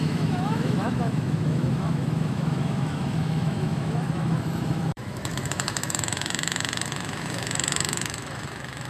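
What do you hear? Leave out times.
A small engine running steadily, mixed with the chatter of a crowd of onlookers.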